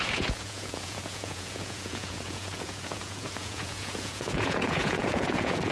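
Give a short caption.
Horses galloping on hard ground over the hiss and hum of an old film soundtrack.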